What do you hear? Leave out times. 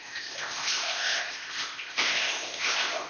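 Water splashing and sloshing in a plastic basin as a kitten is washed by hand in pre-drawn bathwater.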